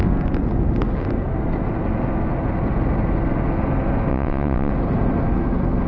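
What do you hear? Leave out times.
Motorcycle engine running steadily at cruising speed, mixed with wind rushing over the camera microphone.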